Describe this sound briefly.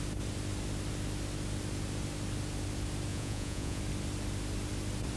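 Steady hiss and a low electrical hum from a blank stretch of analogue video tape, with no programme sound.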